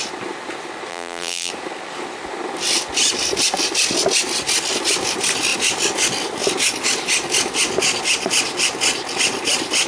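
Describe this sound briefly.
A pen-plotting delta robot drawing with a felt-tip pen on card.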